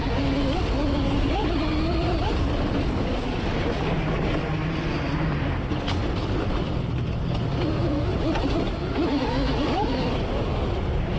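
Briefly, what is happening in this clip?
Riding noise from an electric dirt bike on a trail, heard from on board. Wind and rattling of the chassis and chain fill the sound, and the whine of the QS138 brushless motor and its gear reduction rises and falls with the throttle.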